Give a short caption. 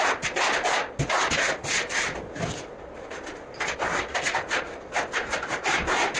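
Hand-held sanding block rubbing over dried decorative plaster on a wall.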